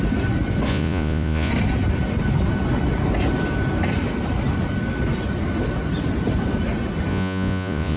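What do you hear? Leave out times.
EMU local train running slowly, heard from its open doorway: a steady rumble of wheels on rail, a few sharp clicks as the wheels cross rail joints, and a faint thin steady whine.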